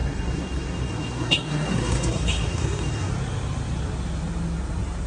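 Mitsubishi Canter Euro 4 truck's diesel engine running as the truck pulls away down the street, with a motor scooter passing close. Two brief high chirps sound about a second and a half and two and a half seconds in.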